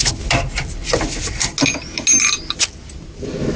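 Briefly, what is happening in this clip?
Pliers clicking and scraping on the metal retaining clips and plastic hydraulic block of an Ariston E Combi Evo boiler as the filter clips are worked free: irregular small metallic clicks and ticks.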